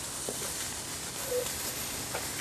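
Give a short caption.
Thin beef slices sizzling on a grill plate in a steady hiss, with scattered small clicks and taps from chopsticks and eating.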